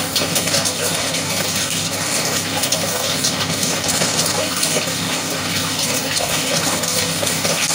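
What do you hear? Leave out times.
Aquarium filter running: water trickling and splashing steadily into the tank over a low, steady electric hum from the pump.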